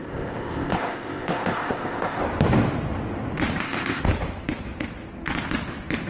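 Fireworks going off: a run of sharp bangs and cracks at irregular intervals, a few single reports in the first half, then quick clusters of them around four seconds in and again near the end.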